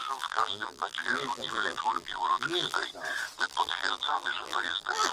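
Continuous talk from a radio broadcast.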